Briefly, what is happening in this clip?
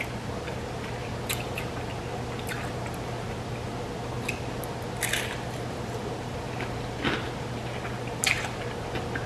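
A person chewing mouthfuls of taco.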